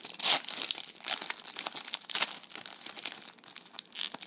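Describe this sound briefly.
Foil trading-card pack being torn open and crinkled by hand.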